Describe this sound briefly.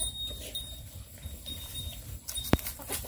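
Chickens clucking among farmyard animal sounds.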